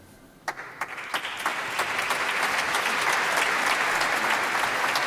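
Audience applause: a few first claps under a second in, swelling quickly into steady applause from many hands.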